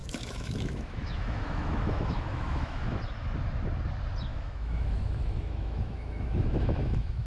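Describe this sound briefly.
Spring water trickling from a rock spout and splashing into a plastic bottle as it fills.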